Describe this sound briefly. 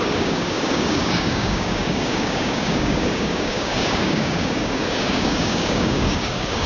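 Whitewater rapid rushing around a boat running through it: a steady, dense rush of churning water with waves breaking against the hull.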